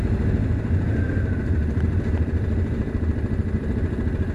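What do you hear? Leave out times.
2019 Yamaha Grizzly 700 ATV's single-cylinder engine running steadily, its pitch rising and falling a few times with the throttle.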